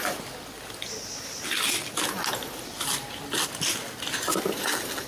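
Long-tailed macaque's mouth clicking and crunching: about a dozen sharp, irregular clicks, a couple of them louder than the rest.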